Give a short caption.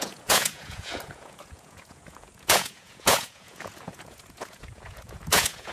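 Gunshots during a 3-gun competition stage.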